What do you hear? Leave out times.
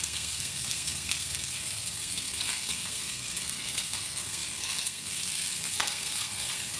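Seasoned pork steak searing in a hot rectangular metal pan: a steady sizzle of fat and juices with small scattered crackles.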